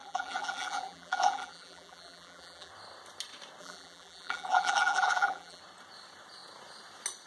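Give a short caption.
A steel spoon clinking and scraping against a nonstick kadai holding hot oil, over a steady hiss.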